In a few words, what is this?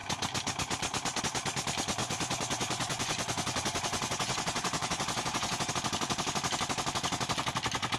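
diesel engine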